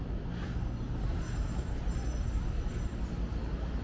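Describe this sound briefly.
Steady low rumble of city traffic.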